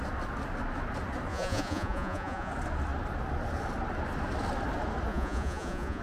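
Steady traffic noise from a wide multi-lane city road, mostly a low rumble of passing cars.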